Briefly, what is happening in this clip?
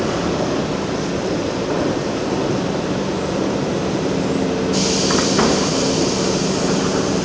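Heavy hydraulic excavator engines running steadily under load while digging rock.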